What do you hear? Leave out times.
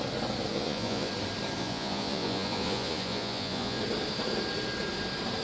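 A steady mechanical drone, like a fan or engine heard from a distance, with no distinct events.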